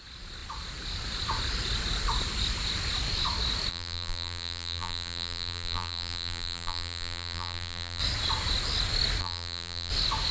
Beitou, Taipei - Environmental sounds
Morning in the mountains, Sony PCM D50 + Soundman OKM II
北投區, 台北市 (Taipei City), 中華民國